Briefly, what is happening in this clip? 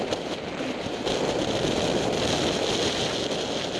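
Honda CB500 motorcycle under way, its engine running beneath a steady rush of wind over the camera's microphone.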